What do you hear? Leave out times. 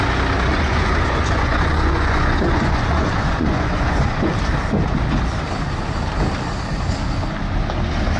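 Heavy tipper semi-trailer trucks running slowly close by, a steady low engine rumble with scattered sharp knocks and rattles from the trucks over rough gravel roadbed.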